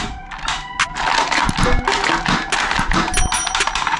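Plastic toy pistol being handled, a quick irregular run of hard plastic clicks and clacks.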